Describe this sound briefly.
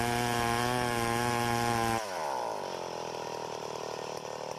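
Stihl 070 two-stroke chainsaw running steadily at full throttle as it rips a log lengthwise into boards in a freehand milling cut.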